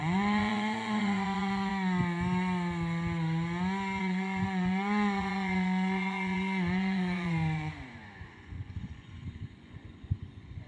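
Chainsaw engine revving up, held at high revs with slight wavering for about eight seconds, then winding down.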